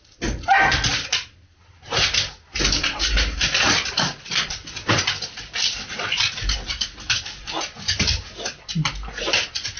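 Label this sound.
dog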